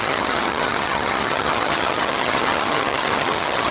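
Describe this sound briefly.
Steady rushing of a shallow, clear river flowing over a stony bed.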